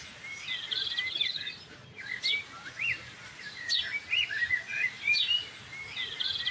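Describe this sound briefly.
Small birds chirping and tweeting in many quick, rising chirps.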